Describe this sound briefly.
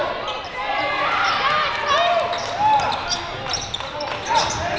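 Live game sound of a basketball game in a gym: the ball dribbling and bouncing on the wooden court amid players and spectators shouting, with short knocks and squeaky chirps scattered throughout.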